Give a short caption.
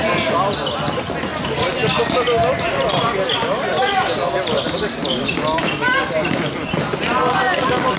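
Floorball game: players' voices calling and shouting over sharp clacks of sticks and the plastic ball.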